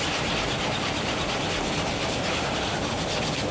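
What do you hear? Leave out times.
A cotton chamois wrapped over the fingertips rubs in small circles over the wax-polished leather toe of a shoe. The chamois is dampened with water and a little wax polish to glaze a mirror shine. The result is a faint, even rubbing made of quick repeated strokes.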